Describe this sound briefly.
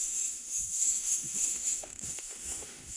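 Spinning fishing reel being cranked, its gears and rotor whirring steadily with scattered clicks, over a low rumble of handling noise on the microphone.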